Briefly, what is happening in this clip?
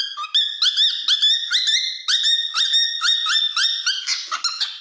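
Cockatiel singing in chattering phrases of rapid repeated notes and short whistles, with brief pauses between phrases.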